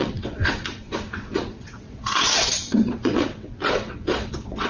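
Close-up eating sounds from a bowl of pho: a string of short chewing and mouth smacks, with one louder half-second slurp about two seconds in.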